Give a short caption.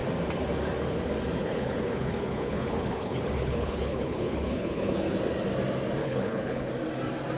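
Gas burner firing steadily under a large aluminium cooking pot.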